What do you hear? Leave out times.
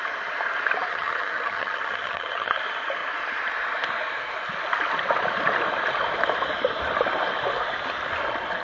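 Underwater recording noise.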